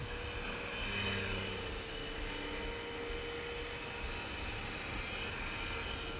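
Gaui X3 electric radio-controlled model helicopter flying, its motor and rotors making a steady high-pitched whine that swells slightly about a second in and again near the end.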